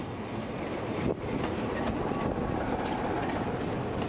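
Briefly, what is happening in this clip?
British Rail Class 25 diesel locomotive D7671, with its Sulzer engine, running into the platform hauling coaches.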